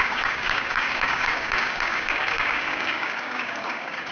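Audience applauding, with loud, even claps about four a second from one pair of hands close to the microphone that stop about two and a half seconds in, after which the applause dies away.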